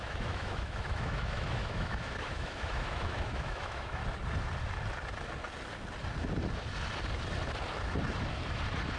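Wind buffeting the microphone of a skier moving downhill, a steady low rumble, over the hiss and scrape of skis on hard-packed snow.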